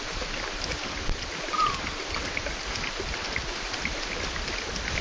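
Steady, even hiss of night-time ambience at a bush waterhole, with scattered faint high chirps. There is a single short falling call about two seconds in, and a brief click just before it.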